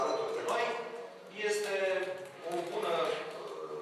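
Speech only: a man talking, with short pauses between phrases.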